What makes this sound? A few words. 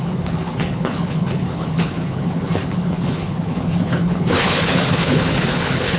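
water hissing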